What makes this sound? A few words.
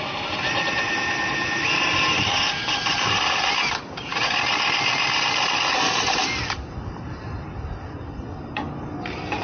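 power drill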